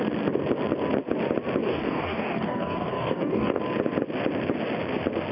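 Aerial fireworks bursting in quick succession: a dense, unbroken rush of crackling with many sharp pops and bangs layered over it.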